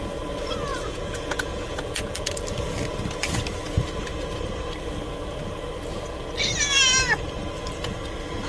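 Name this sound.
cat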